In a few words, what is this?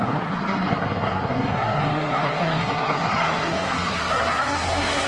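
race car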